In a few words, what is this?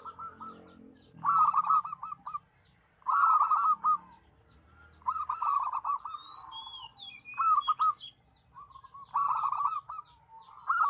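dove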